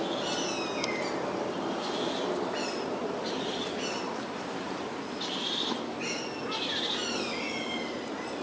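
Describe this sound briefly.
Birds chirping and calling, many short high sweeping calls in a row.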